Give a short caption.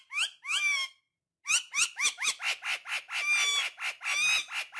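Indian ringneck parakeet calling.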